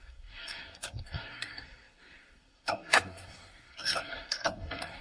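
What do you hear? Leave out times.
Ratcheting wrench clicking as nuts on a snowplow's electric hydraulic pump motor are tightened.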